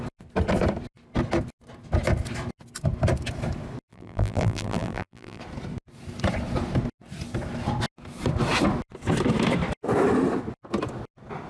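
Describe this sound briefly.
Household organizing sounds in quick, abruptly cut clips: aluminium soda cans set into a fridge bin, a clear plastic storage container handled, and a refrigerator drawer pulled open.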